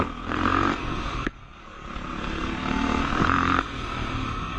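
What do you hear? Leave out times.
Dirt bike engine revving up and falling back again and again as it is ridden over a rough trail. Short knocks and rattles from the bike jolting over bumps run through it.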